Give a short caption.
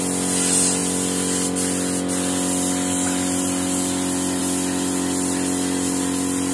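Air spray gun hissing as finish is sprayed onto a turned wooden table, over a steady motor hum.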